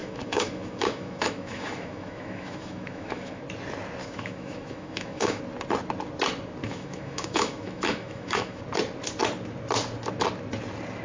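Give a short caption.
Fluffy shaving-foam slime being kneaded and squeezed by hand, giving off sharp, irregular pops and clicks.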